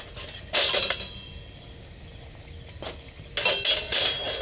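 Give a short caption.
Metal clanking and clinking as tongs, a grill grate and a frying pan are handled on a hexagonal metal fire pit.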